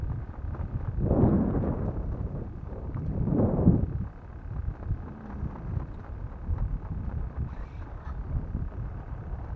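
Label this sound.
wind and water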